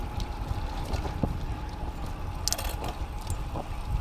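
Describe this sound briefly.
Wind buffeting the action camera's microphone, with tyre and road rumble from a road bike being ridden, a steady low noise throughout.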